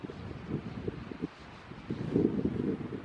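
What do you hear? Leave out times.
Wind buffeting the camera microphone in uneven gusts.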